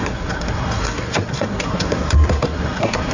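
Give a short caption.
Scattered metallic clinks and knocks of hand tools and parts being worked in a car's engine bay, over a steady low hum.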